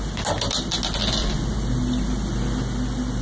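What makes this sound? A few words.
plastic toy pieces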